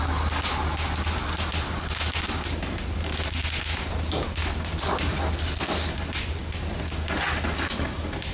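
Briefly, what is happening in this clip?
Kitchen knife chopping green onion on a wooden cutting board.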